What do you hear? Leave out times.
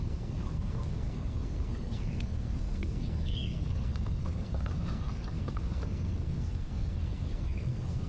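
Outdoor waterside ambience: a steady low rumble with a few faint, scattered bird chirps and some small clicks.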